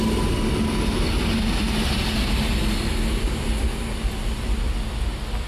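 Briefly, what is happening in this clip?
Koleje Mazowieckie EN57AKM electric multiple unit rolling past along the platform and away, its wheels rumbling on the rails and slowly fading.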